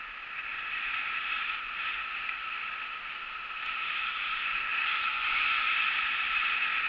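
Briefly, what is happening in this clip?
Skis sliding over groomed snow.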